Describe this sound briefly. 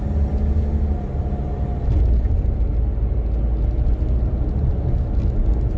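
Car driving on city streets: a steady low rumble of engine and tyre noise.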